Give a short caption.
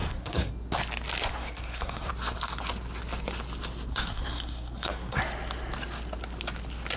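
Plastic packaging crinkling and tearing as machined metal motorcycle riser and clamp parts are unwrapped and handled, with the parts knocking and clinking against each other and the table.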